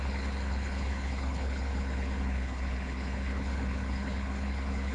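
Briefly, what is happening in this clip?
Kubota B2441 compact tractor's three-cylinder diesel engine running steadily at low speed as it drives.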